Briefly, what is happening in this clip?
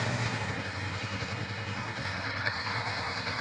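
Honda NTV650 Revere's V-twin engine running at idle.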